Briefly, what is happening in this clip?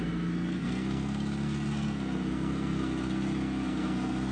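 Off-road vehicle engine running steadily while driving through a shallow river, its pitch dipping and shifting now and then.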